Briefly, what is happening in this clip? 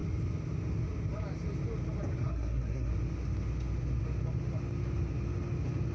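Vehicle running along a hill road, heard from inside the cabin: a steady low engine and road rumble.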